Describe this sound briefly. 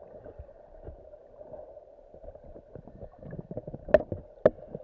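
Underwater sound picked up by a submerged camera: a steady muffled wash of water with scattered sharp clicks and knocks.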